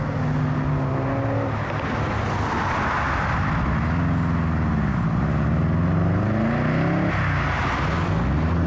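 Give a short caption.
Modified cars' engines revving and accelerating away one after another, each note climbing through a gear and dropping at the change.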